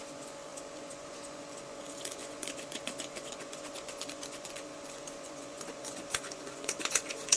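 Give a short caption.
Scattered soft clicks, taps and rustles of stiff coloured card paper being handled, folded and pressed by hand.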